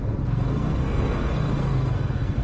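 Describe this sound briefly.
Motorcycle engine running under the rider as the bike moves through town traffic, its note rising and falling, with road and wind rush.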